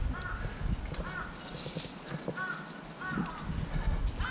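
A bird calling over and over, short arching calls about twice a second, over a low rumble on the microphone.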